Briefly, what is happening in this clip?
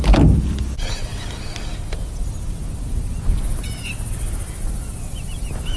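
Outdoor riverbank ambience.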